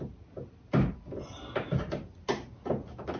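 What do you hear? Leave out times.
Irregular clicks and knocks from hand tools and metal hardware as the last fastener of the power liftgate strut bracket is worked off.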